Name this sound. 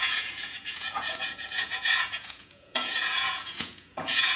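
spatula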